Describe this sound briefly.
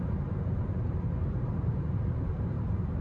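Steady low road and engine noise inside a car's cabin while driving at speed on a highway.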